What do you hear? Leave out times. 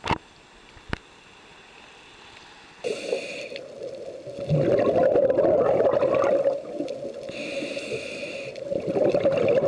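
Scuba diver breathing through a regulator underwater: a short hissing inhale.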